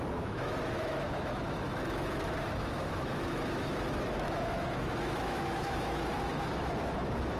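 Go-kart being driven around a track, its engine running steadily. The engine note rises and falls a little through the corners.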